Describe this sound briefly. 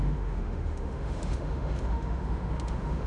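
Fishing boat's engine running steadily under the net haul.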